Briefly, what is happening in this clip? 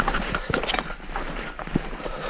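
Footsteps crunching through dry leaves on a dirt trail, an irregular run of crunches and rustles.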